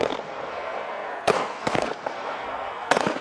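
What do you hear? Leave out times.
Triumph consumer firework cake firing a rapid run of shots.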